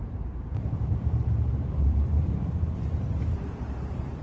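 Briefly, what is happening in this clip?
Loud, low rumbling outdoor city noise, heaviest in the bass.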